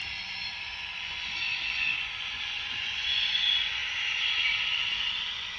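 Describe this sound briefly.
HO-scale model train running past, its coaches' small metal wheels rolling on the model track as a steady rushing noise that swells and eases.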